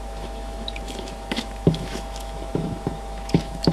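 A few soft, scattered clicks and knocks as a ceramic water bowl is handled and tipped at the back of a plastic snake tub, over a steady low hum.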